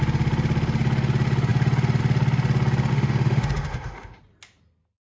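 Single-cylinder four-stroke engine of a 2018 Montesa 4RT 300RR trials bike running steadily at idle with a fast, even pulse. It dies away about four seconds in, with a short click just after.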